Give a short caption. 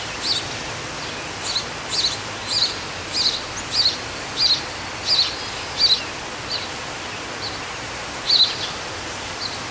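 House sparrow nestling begging for food.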